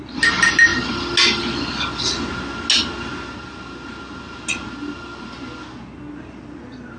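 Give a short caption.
A metal ladle knocks and clinks against a stainless steel stockpot as tea bags are fished out of the brewed tea. The clinks come one at a time, scattered irregularly.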